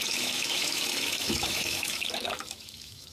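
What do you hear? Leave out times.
Bathtub mixer tap running, a stream of water pouring into the tub.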